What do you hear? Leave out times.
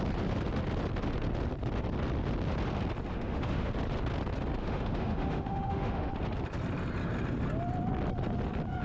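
Roller coaster train of an RMC Topper Track wooden coaster running at speed through its course: a steady rush of wind over the front-seat microphone over the deep rumble of the wheels on the track.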